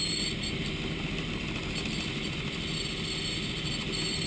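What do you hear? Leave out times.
Helicopter in flight heard from inside the cabin.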